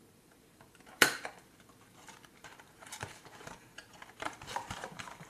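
Packaging handled while an LED strip is unboxed: a cardboard retail box and a foil bag rustle and click. One sharp click about a second in is the loudest sound, followed by scattered smaller clicks and rustling.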